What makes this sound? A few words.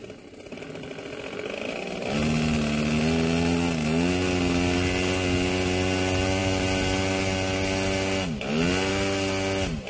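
model aircraft engine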